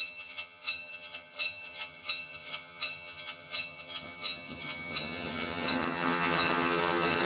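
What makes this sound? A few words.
crossing bell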